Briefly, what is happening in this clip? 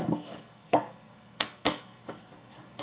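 Sharp metallic clicks and clinks of a screwdriver against the screws of a detachable clipper blade as the screws are worked loose, with the tool and parts knocking on the table. There are about half a dozen separate strikes.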